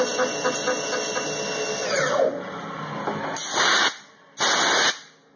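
Haas TM2 toolroom mill cutting a slot in A2 tool steel with a 3/8-inch carbide end mill at 3,750 RPM on a high-speed toolpath, the cutting noise pulsing about four times a second as the tool sweeps in and out of the cut. About two seconds in the cut ends and the spindle winds down with a falling whine, followed by two loud bursts of hiss, each about half a second.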